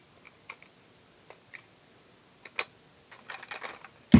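Plastic clicks and knocks from a Westcott iPoint Evolution battery pencil sharpener being handled and moved about, sparse at first and busier after about three seconds, with two heavy thumps at about four and a half seconds.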